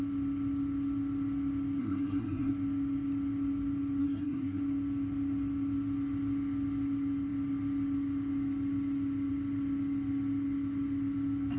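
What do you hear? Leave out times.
Steady cabin drone inside a Boeing 777-200 taxiing slowly after landing, heard from a window seat over the wing: the engines at idle with a constant low hum.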